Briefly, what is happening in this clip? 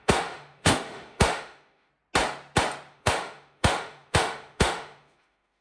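Rapid gunfire.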